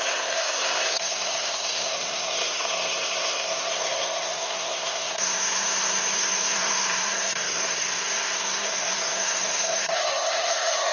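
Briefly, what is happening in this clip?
Bandsaw switched on.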